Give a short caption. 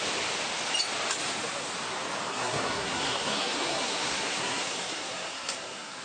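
Surf washing onto a sandy beach.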